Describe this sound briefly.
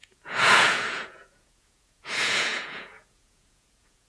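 A woman breathing deeply and sighing.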